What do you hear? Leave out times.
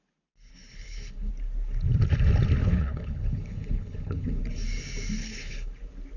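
Scuba diver breathing through a regulator underwater.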